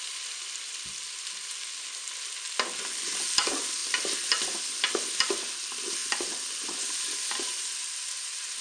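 Chorizo strips and courgette pieces sizzling in the hot pot of a Cookeo multicooker on its browning setting. From about two seconds in, a wooden spoon stirs them, knocking and scraping against the pot.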